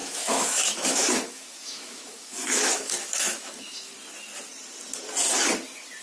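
Cardboard box and plastic wrapping being handled: short, soft bursts of rustling and rubbing, several in the first second and a half, then a few more around three and five and a half seconds in.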